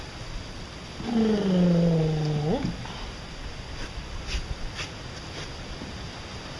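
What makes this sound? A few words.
man's grunt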